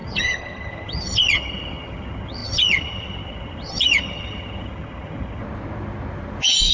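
Bald eagle calling: four short, high, wavering chirps about a second apart, then, near the end, a louder, long high call that slides slowly downward.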